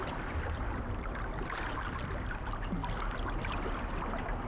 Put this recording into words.
Mediterranean sea, lapping on the shore on a calm evening. from the shore people and cars can be heard. Binaural recording. Artificial head microphone set up on some rocks on a breakwater, about 2 meters away from the waterline. Microphone facing north east. Recorded with a Sound Devices 702 field recorder and a modified Crown - SASS setup incorporating two Sennheiser mkh 20 microphones.